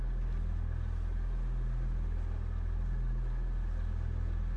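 Steady low rumble of ship engines at sea, even throughout with a faint hiss above it.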